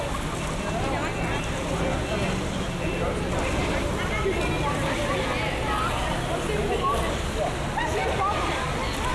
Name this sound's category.
Soundscapes > Urban